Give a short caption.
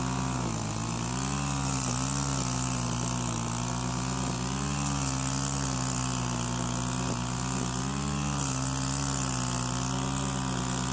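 Stihl FS130 brushcutter's 4-MIX engine running at high revs while mowing grass with 2.7 mm twisted-square trimmer line. The engine pitch repeatedly dips and recovers with each swing through the grass, over a steady high hiss.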